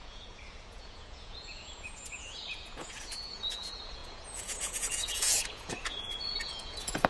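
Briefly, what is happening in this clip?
Cut pieces of stained glass being handled and set down on a worktable, with scattered light clicks and short high squeaks and clinks.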